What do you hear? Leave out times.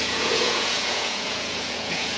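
An engine running steadily in the background.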